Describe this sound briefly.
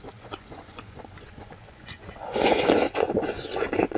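A person eating duck soup: a wooden spoon scraping and tapping a stainless-steel bowl with small chewing clicks.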